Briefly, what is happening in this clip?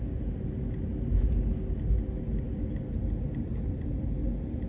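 Steady low rumble and hum of an Airbus A320neo's engines heard from inside the passenger cabin, with faint clicks and rattles now and then.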